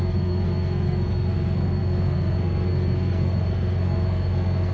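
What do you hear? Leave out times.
Single-engine light aircraft's piston engine and propeller running steadily at constant power, heard from inside the cockpit.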